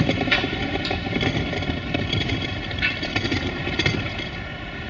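A machine running steadily with a hum made of several stacked tones, over a low rumble, with scattered short clicks and knocks.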